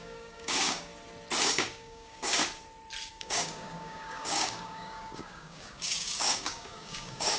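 Small electric LEGO train motor whining steadily while the locomotive moves along the track, broken by short loud hissing bursts about once a second.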